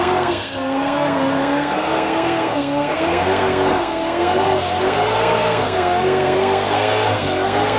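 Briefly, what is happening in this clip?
Modified Ford Mustang's engine held at high revs during a burnout, the revs wavering up and down without letting off while the rear tyres spin and smoke.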